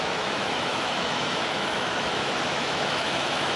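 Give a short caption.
Steady, even roar of jet airliner engines blended with the hiss of rain, holding level throughout without a clear pass-by rise or fall.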